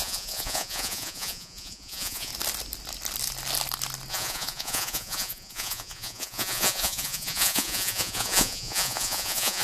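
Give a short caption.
Clear plastic shrink wrap crinkling and tearing as it is pulled off a pack of three small cardboard boxes, in dense irregular crackles.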